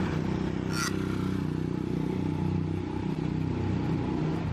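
A motor vehicle engine, in the manner of a motorcycle, running steadily close by.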